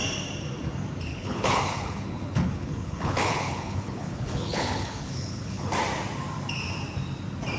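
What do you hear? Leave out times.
Squash rally.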